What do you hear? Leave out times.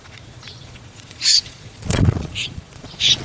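A sparrow feeding at a slotted metal tube feeder, pecking and knocking against it.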